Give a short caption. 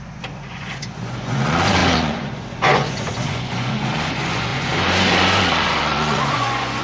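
Car door clicks and a door shutting.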